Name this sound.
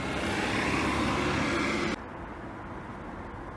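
car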